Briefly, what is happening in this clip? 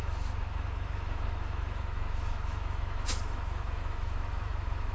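Steady low rumble of a motor vehicle engine running, with a faint steady whine over it and a couple of sharp clicks.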